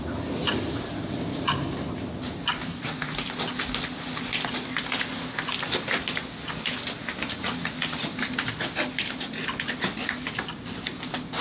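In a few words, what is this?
clock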